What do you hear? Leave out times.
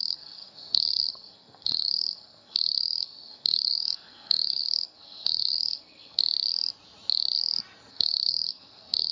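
Pseudopaludicola javae, a tiny leptodactylid frog, giving its advertisement call.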